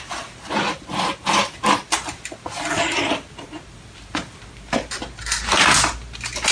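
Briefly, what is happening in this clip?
Aluminium folding walker handled on a walker docking board: a string of short clicks, scuffs and rattles of its metal frame and wheels.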